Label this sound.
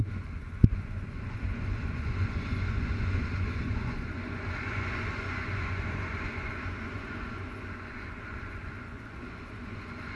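wind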